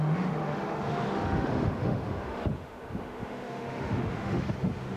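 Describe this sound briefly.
Stock car engine running as the car laps a dirt speedway track, heard from trackside as a steady engine hum. Wind buffets the microphone in irregular thumps.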